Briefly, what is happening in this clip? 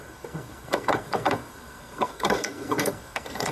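Singer 534 sewing machine mechanism cycling with a series of irregular clicks and knocks, some coming in quick pairs, as the rotary hook comes around and bangs against the needle. This is the sign of hook-to-needle timing that is off, which the owner suspects after replacing the hook gear.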